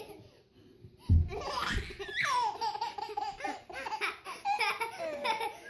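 A baby laughing hard in a long run of short pulses. Near the start of the laughter comes a soft low thump, as of a child landing on floor cushions.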